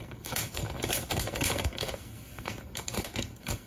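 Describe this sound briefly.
Plastic zipper bag crinkling and rustling as it is handled.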